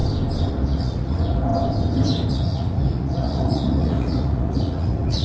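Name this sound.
birds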